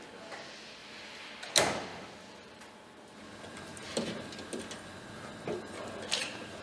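Workshop handling noises on a car body: one sharp knock about one and a half seconds in, then a series of lighter clicks and taps.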